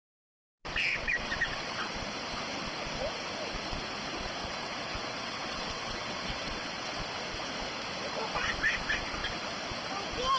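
Steady rushing of a waterfall and stream that cuts in about half a second in, with a few brief high little children's voices over it.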